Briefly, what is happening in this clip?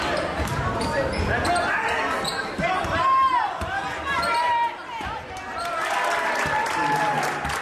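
A basketball bouncing on a hardwood gym floor during play, under a steady stream of indistinct voices from players and spectators, all carrying the echo of a large gym.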